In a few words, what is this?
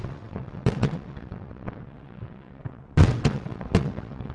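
fireworks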